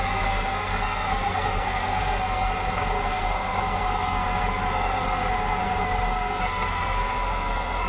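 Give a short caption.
Motorcycle engine running steadily at cruising speed, with road and wind noise.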